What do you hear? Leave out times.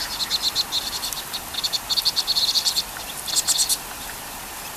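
Vinous-throated parrotbills calling.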